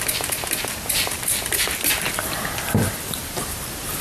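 Trigger spray bottle misting water onto watercolor paper to wet it: a series of short, faint hissing squirts, with a single knock about three seconds in.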